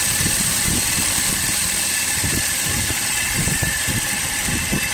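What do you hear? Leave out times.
Steel tool working the inside of a wooden bowl spinning on a powered lathe: a steady, high scraping noise over the hum of the lathe.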